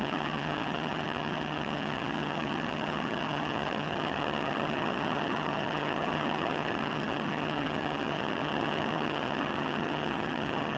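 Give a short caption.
Helicopter engine and rotor noise heard from on board the aircraft: a loud, steady drone with a constant whine on top, unchanging throughout.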